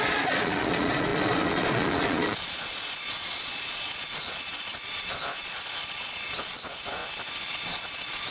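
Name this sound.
bandsaw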